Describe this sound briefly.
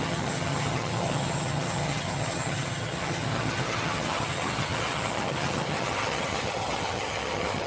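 Passenger train carriages rolling past on a curved track: a steady rumble of wheels on rail with a thin high squeal from the wheels.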